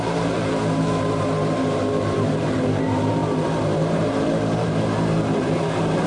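Four ATV engines running together at high revs under heavy load as the quads push side by side through deep mud, their pitches held steady with slight drifts.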